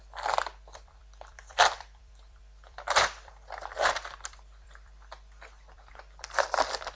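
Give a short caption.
Plastic packaging being handled and opened: irregular crinkling and crunching in short bursts, over a steady low hum.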